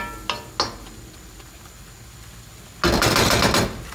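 Wooden spatula knocking and scraping against a wok while stir-frying. There are three knocks with a short metallic ring in the first second, then a quick run of clattering strokes about three seconds in, and one last knock near the end.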